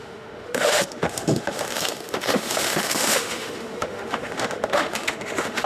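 Plastic shrink wrap being torn and crinkled off a cardboard trading-card box: a sharp tear about a second in, then crackling and scraping with many small clicks as the wrap is stripped and the box is opened.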